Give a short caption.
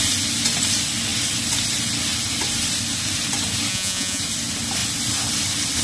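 Sliced carrot, onion, baby corn and snap peas sizzling in oil in a stainless-steel frying pan as they are stir-fried with a spatula: a steady sizzle.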